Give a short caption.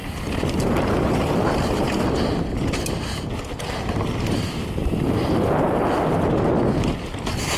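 Downhill mountain bike descending a rough dirt trail at speed: wind rushing over the camera microphone, tyres rumbling over rocks and roots, and a steady run of knocks and rattles from the bike.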